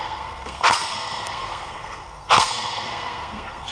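Two single airsoft gun shots, sharp cracks about a second and a half apart, each followed by a short echo.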